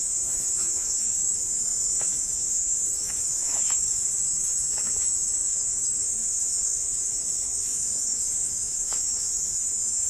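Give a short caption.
Crickets chirping in a steady, unbroken high-pitched chorus.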